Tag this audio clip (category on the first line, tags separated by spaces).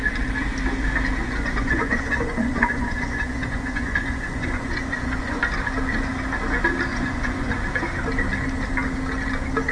Soundscapes > Nature
artistic-intervention data-to-sound Dendrophone field-recording natural-soundscape nature phenological-recording raspberry-pi sound-installation soundscape weather-data